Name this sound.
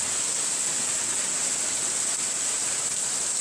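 rain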